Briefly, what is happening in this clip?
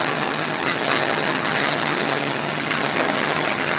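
Steady wash of splashing, churning water from swimmers doing laps in an indoor pool.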